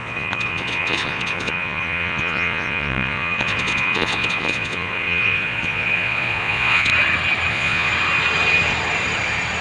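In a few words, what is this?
airplane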